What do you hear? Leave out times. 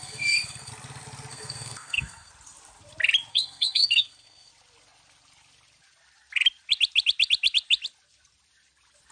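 Caged ruby-throated bulbul (kutilang emas) singing.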